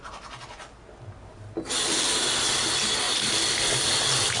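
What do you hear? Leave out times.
Manual toothbrush scrubbing teeth in repeated bouts with short pauses.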